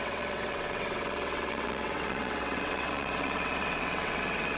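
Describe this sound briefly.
Kubota compact tractor's three-cylinder diesel engine running steadily while it pulls a rear mower through tall ditch grass and weeds.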